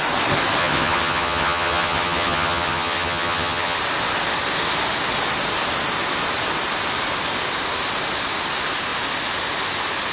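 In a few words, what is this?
compressed air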